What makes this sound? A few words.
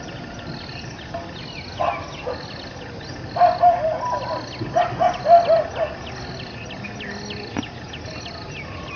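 insects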